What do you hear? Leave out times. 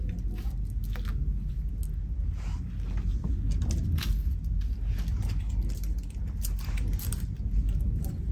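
Hair-cutting shears snipping through quickweave hair, in irregular runs of quick, crisp snips with short pauses between, over a low handling rumble.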